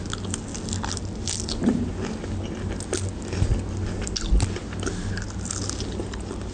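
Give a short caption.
Close-up eating sounds of a person biting and chewing grilled chicken held in the fingers: scattered short, sharp crunches and clicks.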